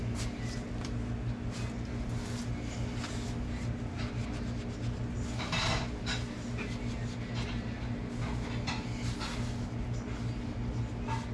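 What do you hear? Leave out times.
Light clicks and clinks of small hard parts being handled.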